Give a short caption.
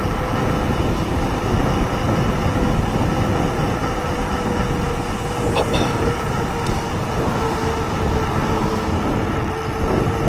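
Wind rushing over the camera microphone and tyre noise from a mountain bike rolling on asphalt.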